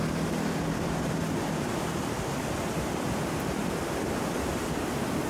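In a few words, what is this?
ocean waves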